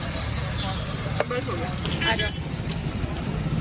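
Steady low rumble of road traffic on a busy street, with snatches of other people's voices in the background.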